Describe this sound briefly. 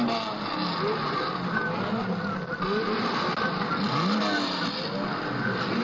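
Racing sports-prototype engines running and revving, their pitch rising and falling again and again. In the later part several engines rev over one another.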